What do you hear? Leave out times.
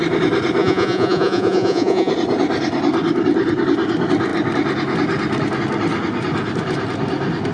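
G-scale model trains running on outdoor track: motor hum and wheels rolling on the rails.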